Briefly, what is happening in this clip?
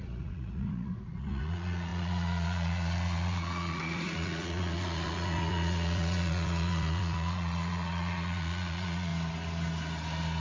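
Dinli 90cc youth ATV engine running at a steady speed as it is ridden around.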